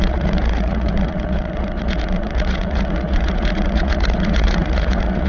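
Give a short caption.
Loud, steady wind rush on the microphone of a bicycle-mounted camera during a fast downhill run, mixed with road rumble and knocks as the bike runs over rough, cracked bitumen. It eases briefly a few times.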